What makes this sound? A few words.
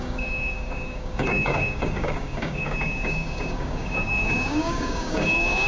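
reach truck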